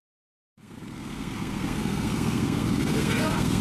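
A Caterpillar 307.E2 mini excavator's diesel engine running steadily. It fades in from silence about a second in, with faint voices toward the end.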